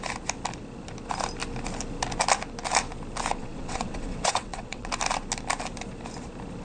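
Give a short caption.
Plastic face-turning octahedron puzzle being turned by hand, its faces clicking and clacking as they turn, in quick runs of several clicks with short pauses between.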